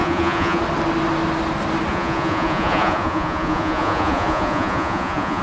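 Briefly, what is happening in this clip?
Tram running, heard from inside the passenger car: a steady rumble and rolling noise, with a motor whine that slowly drops a little in pitch.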